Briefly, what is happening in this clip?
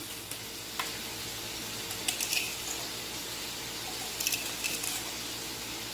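Water poured from a plastic jug into an aluminium wok of raw chicken drumsticks.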